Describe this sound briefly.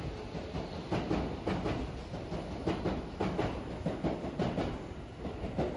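Tobu 70000 series electric train accelerating away from a station platform: a steady low rumble with wheels clacking over rail joints as the cars pass.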